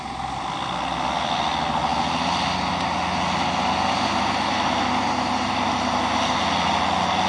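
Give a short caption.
John Deere 6910 tractor's six-cylinder diesel engine running steadily under load while pulling a five-furrow plough through the soil.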